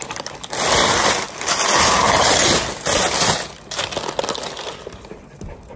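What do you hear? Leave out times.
A parcel's packaging being crumpled and torn open.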